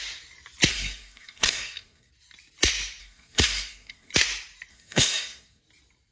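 Fork seal driver slammed down the fork tube seven times: sharp metal clacks with a short ring, about three-quarters of a second apart, with a brief pause after the third. Each blow drives a new fork seal into the lower fork leg of a 1973 Kawasaki H1.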